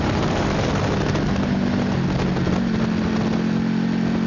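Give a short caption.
Sport motorcycle engine heard from on board the bike.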